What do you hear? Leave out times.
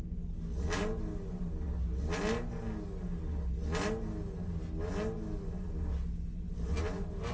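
Spec Miata race car's engine running, heard from inside the car.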